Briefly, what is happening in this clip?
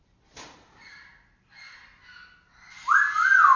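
Loud whistles.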